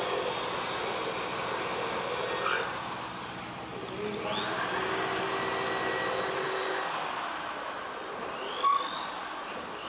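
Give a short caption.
Handheld electric polisher running on stainless steel sign letters: a steady motor whine over the grinding hiss of the pad on the metal.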